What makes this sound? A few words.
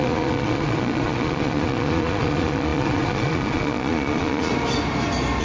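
truck engine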